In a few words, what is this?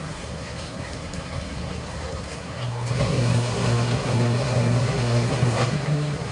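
steam iron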